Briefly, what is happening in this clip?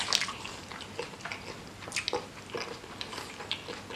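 Close-up mukbang eating sounds: wet chewing, lip smacks and slurps of soft, saucy seblak, with sharp breaths blown through pursed lips against the chilli heat.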